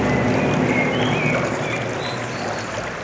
Klosterberg, Bad Berka, Deutschland - Beneath the Ilm Bridge #2
*Recording technique: ORTF inverted close to riverbank.
SOUND character: Palpable tones, forms, gestures and textures in sound. Dotted vocalizations of birds and occasional vehicular traffic.
The Ilm is a 128.7 kilometers (80.0 mi) long river in Thuringia, Germany. It is a left tributary of the Saale, into which it flows in Großheringen near Bad Kösen.
Towns along the Ilm are Ilmenau, Stadtilm, Kranichfeld, Bad Berka, Weimar, Apolda and Bad Sulza.
In the valley of Ilm river runs the federal motorway 87 from Ilmenau to Leipzig and two railways: the Thuringian Railway between Großheringen and Weimar and the Weimar–Kranichfeld railway. Part of the Nuremberg–Erfurt high-speed railway also runs through the upper part of the valley near Ilmenau.
*Recording and monitoring gear: Zoom F4 Field Recorder, RODE M5 MP, Beyerdynamic DT 770 PRO/ DT 1990 PRO.